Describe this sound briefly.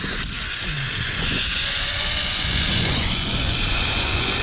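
Zip line trolley running along the steel cable, with wind rushing over the microphone.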